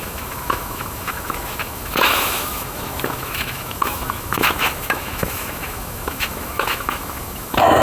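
Tennis rally on a hard court: sharp pops of racket strikes and ball bounces a second or two apart, the loudest about two and four and a half seconds in, with footsteps on the court between them. Near the end a louder, noisier burst fades away over about a second.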